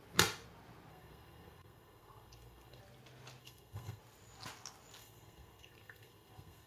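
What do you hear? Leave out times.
A hand squishing and kneading wet, sticky brioche dough of flour, eggs and milk in a glass bowl, with soft wet squelches and a few sharp knocks.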